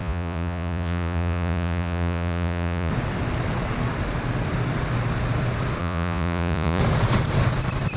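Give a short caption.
Steady city street traffic.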